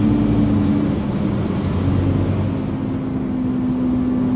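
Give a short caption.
Scania OmniCity city bus running, heard from inside the passenger saloon.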